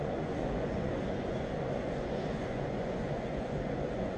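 Steady droning room noise of an indoor ice arena, even in level with no distinct events.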